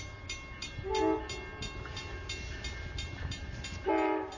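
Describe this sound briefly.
Amtrak passenger train's air horn sounding as the train approaches: a long blast.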